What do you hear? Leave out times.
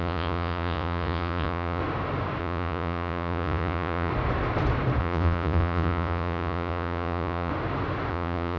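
Steady road-traffic noise over constant hiss and electrical hum, as picked up by a surveillance camera's microphone.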